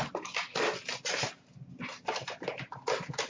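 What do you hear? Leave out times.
Upper Deck SPx hockey card box and pack wrappers being torn open and handled: irregular crinkling and tearing bursts, with cards shuffled in between.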